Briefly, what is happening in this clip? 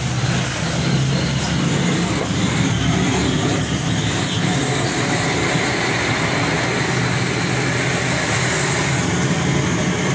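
Gas-fired blowtorch burner running with a steady, unbroken roar, its flame singeing the hair off a slaughtered goat carcass.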